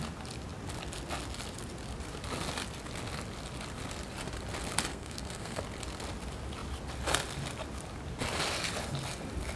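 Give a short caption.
Plastic cling wrap crinkling as hands press it onto batter in a glass bowl and smooth it around the rim: quiet, irregular rustles with a few sharper crackles.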